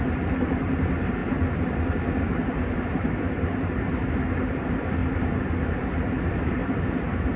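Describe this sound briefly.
Panasonic top-loading washing machine with its tub spinning at speed in the spin cycle: a steady motor hum over a low rumble, unchanging throughout.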